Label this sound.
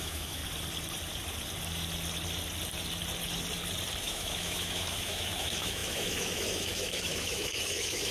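fountain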